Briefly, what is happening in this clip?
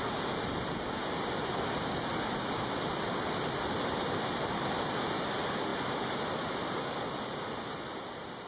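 Fukube-Ootaki, an 86 m straight-drop waterfall at full flow, roaring as a heavy, steady rush of falling water.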